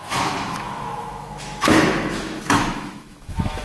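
Landing door of an old Kone traction elevator being opened: a faint steady hum stops, then two loud clunks about a second apart as the door is unlatched and swung open, followed by a few softer knocks as the car is entered.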